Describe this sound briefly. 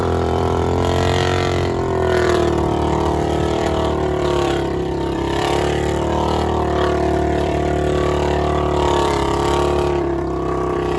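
Royal Enfield Bullet 350's single-cylinder engine revving under load as the rear wheel spins in wet mud, the bike stuck; the revs dip and rise several times.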